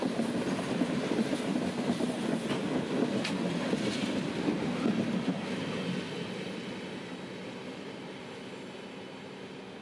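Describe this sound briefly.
Freight train of refrigerated boxcars passing close by.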